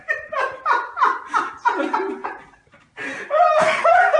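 A man laughing hard: a run of short 'ha' bursts, about four or five a second, that trails off, then a brief pause and more laughter near the end.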